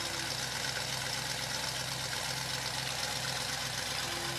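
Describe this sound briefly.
Car engine idling steadily, an even low hum with no revving.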